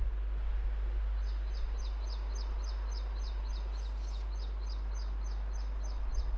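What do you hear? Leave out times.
Rapid, evenly repeated high-pitched chirping in long trains that stop and start, over a steady low hum.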